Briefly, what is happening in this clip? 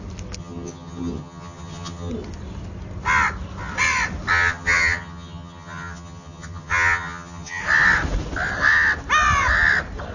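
House crows cawing.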